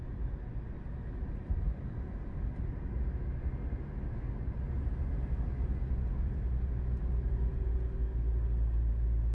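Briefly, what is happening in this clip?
Road and engine rumble heard from inside a moving car's cabin.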